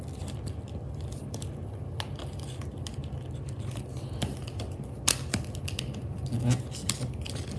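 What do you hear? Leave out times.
Scattered light clicks and taps of hard plastic toy parts being handled and snapped together.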